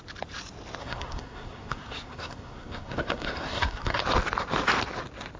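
Crackling and rustling of dry leaf litter and twigs, with handling knocks as the camera is set down on the forest floor. The crackles grow denser and louder in the middle of the stretch.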